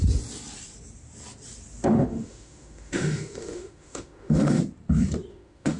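Things being moved and set back down on a wooden dresser top while it is wiped with a wet wipe: a string of irregular knocks and thuds, about six in all, with faint rubbing and rustling between.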